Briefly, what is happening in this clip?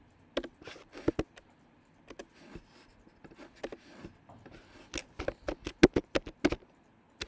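Typing on a computer keyboard.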